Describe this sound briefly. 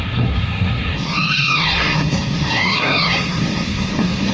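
Newborn puppy crying: three high, thin cries.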